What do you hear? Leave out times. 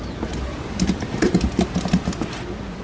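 Typing on a slim, low-profile computer keyboard: quick runs of soft key clicks in three spurts.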